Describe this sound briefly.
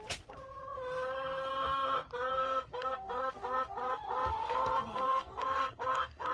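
A chicken cackling in alarm: one long drawn-out call.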